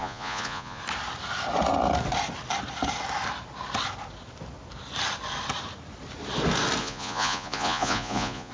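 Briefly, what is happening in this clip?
Pages of a large hardcover book being turned and the book handled: soft papery swishes of pages flipping.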